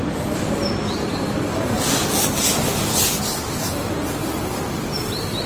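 A few short, high bird chirps, about half a second in and again near the end, over a steady background hum, with a brief hiss about one and a half seconds in.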